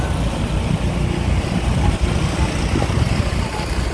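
Wind buffeting the phone's microphone outdoors, an uneven low rumble that swells and dips in gusts.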